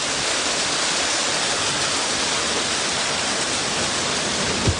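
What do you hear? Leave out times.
Heavy rain mixed with small hail pouring down in a steady, even hiss.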